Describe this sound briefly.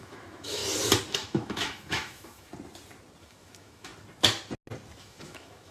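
A plastic paper trimmer and cardstock being handled.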